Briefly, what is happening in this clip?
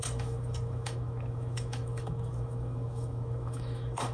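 Small plastic makeup cases and a pencil being handled: a run of light clicks and taps.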